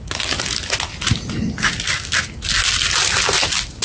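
Small clear plastic bags of diamond-painting drills crinkling as they are picked up and handled, as faint irregular crackles starting about a third of a second in and a little louder in the second half.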